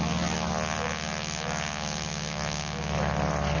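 North American T-6 Texan's Pratt & Whitney R-1340 radial engine and propeller running loudly at a steady pitch.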